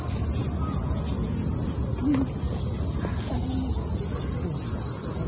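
Insects, crickets or cicadas, chirping in a steady high pulsing chorus over a low outdoor rumble.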